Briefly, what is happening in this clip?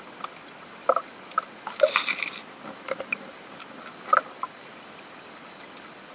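Underwater recording in a stony river.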